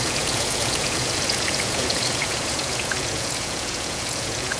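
Barracuda steaks deep-frying in hot oil in a cast-iron skillet: a steady sizzle with light, scattered pops.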